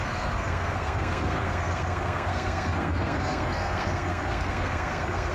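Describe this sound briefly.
Patrol boat running offshore: a steady low engine rumble under a broad wash of water and wind noise.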